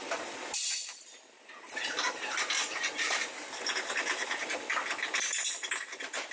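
Metal clinking and scraping, many small irregular clicks, with a short louder burst of hissing noise about half a second in.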